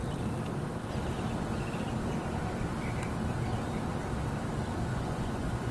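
Steady low outdoor rumble with a few faint bird chirps.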